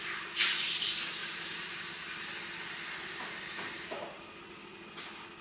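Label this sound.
running water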